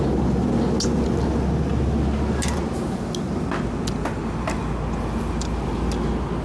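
A man eating by hand, chewing and smacking his lips over a mouthful of mutton: a few scattered sharp clicks over a steady low background hum.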